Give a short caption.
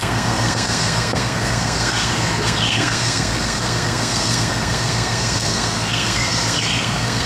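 Outdoor garden ambience.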